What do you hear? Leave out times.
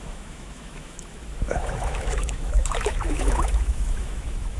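Lake water sloshing and splashing around a camera held at the water surface by a floating swimmer, with a steady low rumble of water and wind on the microphone.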